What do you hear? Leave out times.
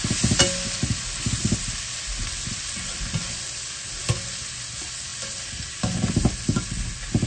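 Chilli powder and coriander powder frying in oil in a cooking pan: a low, steady sizzle under a spoon stirring and scraping the pan.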